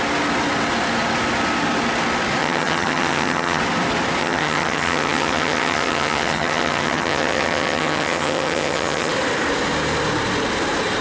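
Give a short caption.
Car wash dryer blowers running, a loud, steady rush of air with a thin whine.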